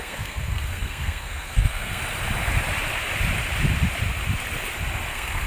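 Outdoor ambience of gusty wind rumbling on the microphone over a steady hiss of moving water.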